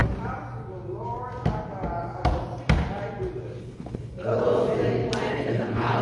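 Voices speaking in a church, broken by several sharp knocks. From about four seconds in, many voices speak together at once.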